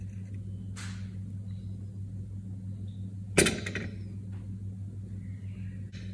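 A steady low hum under faint rustles as pomegranate seeds are picked from a dish and scattered over a ceramic plate of dip. One sharp knock comes about three seconds in.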